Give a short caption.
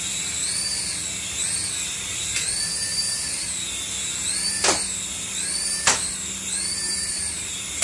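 Small toy RC helicopter's electric motors and rotors whirring in flight.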